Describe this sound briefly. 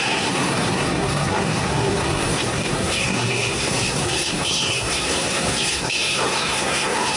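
Metal spatula scraping and tossing rice around a wok in repeated strokes, with the rice sizzling as it stir-fries.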